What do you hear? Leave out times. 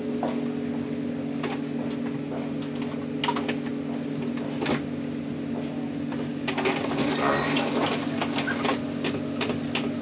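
Epson L565 inkjet printer printing: the print-head carriage shuttling across the paper over a steady motor hum.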